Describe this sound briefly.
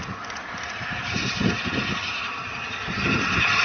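Steam locomotive hauling a passenger train past.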